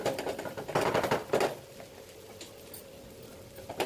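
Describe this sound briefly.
A wooden spatula stirring and scraping chopped onion and bitter gourd peels in a steel kadhai, heard as faint scrapes and light taps.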